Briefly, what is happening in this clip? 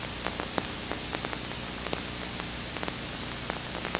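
Steady hiss and low electrical hum with scattered faint clicks and crackles: the noise of a blank audio track on a copied VHS surveillance tape.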